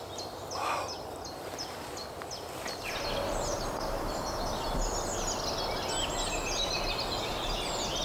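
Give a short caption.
Many small songbirds singing and calling at once, a dense stream of chirps and trills, over steady background noise.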